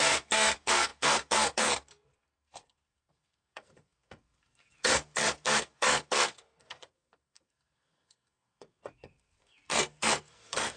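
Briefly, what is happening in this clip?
Pneumatic air chisel hammering into the rusted sheet-metal floor pan of a Jeep Cherokee XJ to break out the spot welds, in rapid runs of strokes with pauses between them. These give way to irregular clanking and scraping as the loosened rusty floor metal is worked free.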